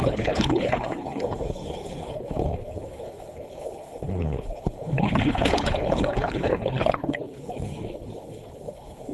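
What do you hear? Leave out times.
Scuba divers' exhaled air bubbling out of their regulators underwater.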